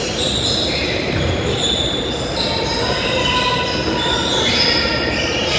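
Basketball sneakers squeaking on a hardwood gym floor: many short, high squeaks overlapping one another, heard with the echo of a large hall.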